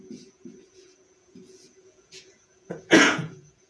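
A man coughs once, loudly, about three seconds in. Before that come faint, scattered strokes of a marker writing on a whiteboard.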